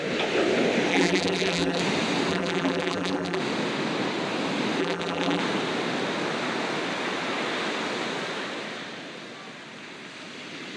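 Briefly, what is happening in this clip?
Ocean waves breaking on a beach.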